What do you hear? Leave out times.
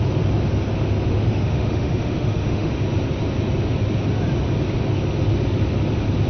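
Fokker turboprop's engine and propeller heard from inside the passenger cabin during landing.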